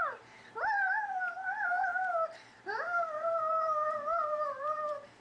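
A young child's high voice making long, wavering wordless calls, four in a row with short breaks, each sliding up at its start.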